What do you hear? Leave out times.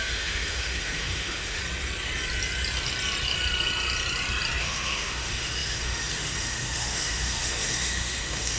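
Small engine of a walk-behind soil tiller running steadily at a distance as it works the soil.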